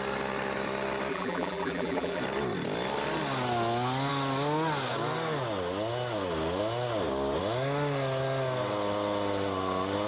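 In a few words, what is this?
chainsaw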